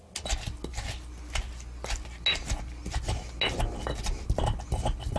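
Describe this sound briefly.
Stone pestle pounding red chillies in a granite mortar.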